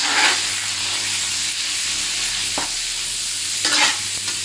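Diced fatty pork sizzling in hot oil in a steel wok as its fat renders out, with a ladle scraping and stirring the pan a few times, most strongly about four seconds in.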